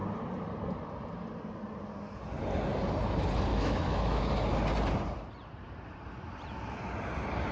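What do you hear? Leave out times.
Heavy trucks and a bus driving past one after another on the road.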